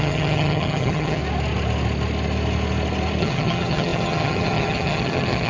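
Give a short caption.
Engine of a small open vehicle running steadily under way, heard from aboard along with road and wind noise.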